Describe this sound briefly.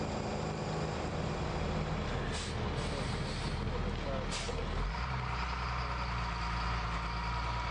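A work truck's engine running steadily under a constant hiss.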